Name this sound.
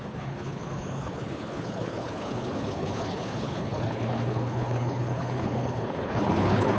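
dump truck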